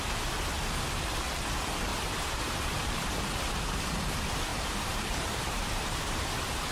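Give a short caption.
Steady rushing of water, an even hiss across low and high pitches that holds one level throughout, with no separate swells or breaks.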